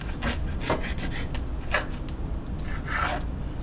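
A knife cutting through a toasted meatball sandwich on a wooden cutting board, a run of uneven scraping strokes, with a sharp tap near the end.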